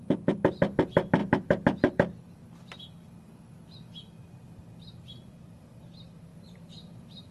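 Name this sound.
door knock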